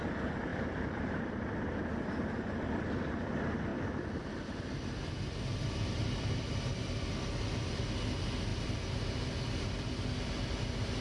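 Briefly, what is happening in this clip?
CFR 060-DA diesel-electric locomotive's Sulzer diesel engine running with the wheels rolling over the track, heard from the cab.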